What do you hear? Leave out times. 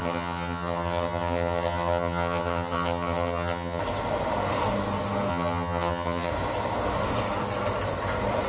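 Electric hand mixer running steadily, its beaters whisking in a stainless steel bowl, with a few sharp clicks.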